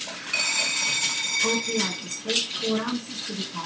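Homemade Raspberry Pi cat feeder dispensing dry kibble: its dispensing mechanism runs with a steady high whine for the first couple of seconds while kibble rattles down into the bowl in a dense stream of small clinks. It stops about half a second after the end.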